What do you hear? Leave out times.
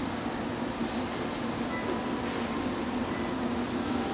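Steady low hum of a train standing at the station platform, with faint short noises over it.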